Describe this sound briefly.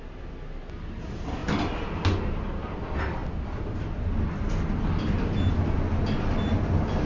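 Glass passenger lift aboard a ferry: a couple of sharp clicks as the doors work.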